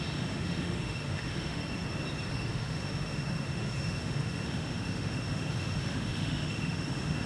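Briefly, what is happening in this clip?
Outdoor ambience: a steady low rumble and a steady high whine.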